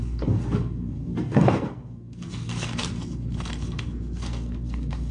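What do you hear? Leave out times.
Knocks and rustling from a phone camera being handled and set in place, over a steady low hum.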